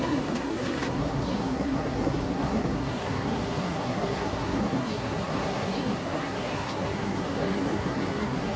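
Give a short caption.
Tennis ball factory machinery running with a steady hum and rush.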